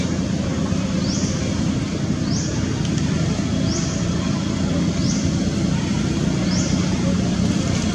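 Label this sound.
traffic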